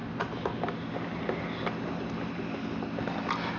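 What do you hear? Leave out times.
Hand screwdriver driving screws into a white plastic vacuum-cleaner housing part, with scattered clicks and a few longer scraping stretches as the plastic parts are handled. A steady low hum runs underneath.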